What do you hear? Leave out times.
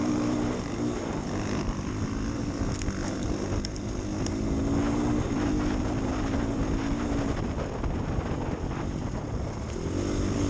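Enduro motorcycle engine heard from the rider's own bike, revving up and dropping back again and again as it is ridden hard on a stony dirt track.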